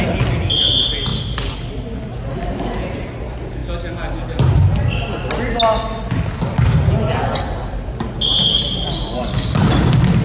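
Volleyball being struck during a rally in a gym, four sharp hits over the second half, the loudest near the end, ringing in the hall. Two short sneaker squeaks on the hardwood floor and brief shouts from players come in between.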